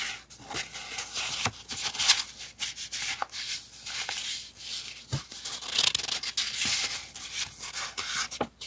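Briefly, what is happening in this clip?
Stack of small printed paper sheets being handled and fanned through, the sheets rustling and sliding against one another in irregular scratchy bursts.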